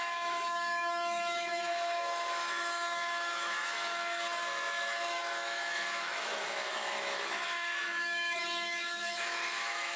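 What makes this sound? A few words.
CNC mill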